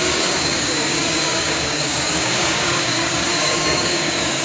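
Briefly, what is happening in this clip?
Small racing quadcopter's motors and propellers whirring, the pitch wavering as the throttle changes.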